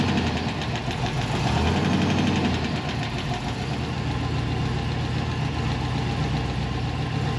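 Supercharged V8 in a Chevy Silverado, fitted with a new cam and an LT4 blower, idling steadily while not yet tuned.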